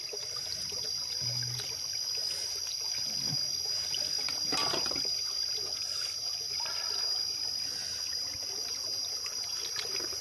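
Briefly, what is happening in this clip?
Trickling water over a steady high-pitched insect drone, with scattered small clicks and knocks.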